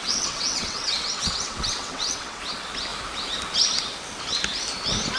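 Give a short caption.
Wild birds calling in winter woodland: many short, high chirps.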